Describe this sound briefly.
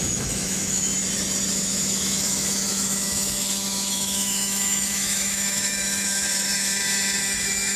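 Stock Blata pocket bike's small engine running at high revs at a steady pitch, holding about 40 mph, heard over car road and wind noise.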